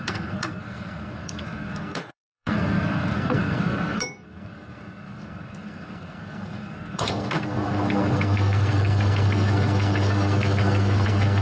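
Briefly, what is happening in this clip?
Engine lathe with a four-jaw chuck. It starts with a few light metal clinks as the work is set up.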